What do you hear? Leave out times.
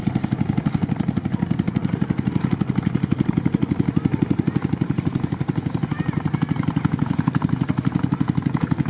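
A small engine running steadily, with a fast, even beat that neither rises nor falls.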